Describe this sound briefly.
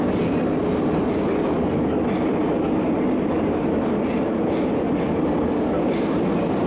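Metro train running through a tunnel, heard from inside the passenger carriage: a loud, steady rumble of wheels on the rails.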